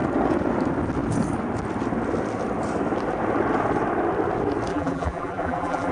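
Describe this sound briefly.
Helicopter in flight at a distance: a steady rotor and engine rumble.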